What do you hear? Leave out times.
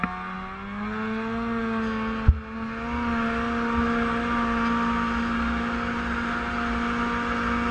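Snowmobile engine running under varying throttle.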